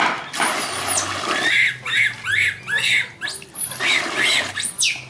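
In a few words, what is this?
monkey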